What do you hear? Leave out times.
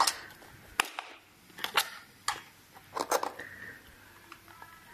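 A thin metal rod clicking and scraping against the coils and metal deck of a rebuildable dripping atomizer as the coils are pushed into position. The sound comes as a string of short, sharp clicks at irregular intervals.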